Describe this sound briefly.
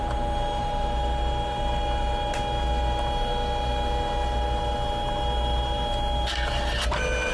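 Canon Selphy CP1300 dye-sublimation photo printer printing.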